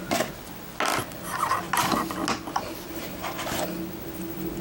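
Hard plastic LEGO pieces clicking and knocking as a LEGO fishing rod is handled and fitted onto the toy boat's deck. There are several sharp clicks, the loudest about a second in and again halfway through, then a softer rubbing rustle.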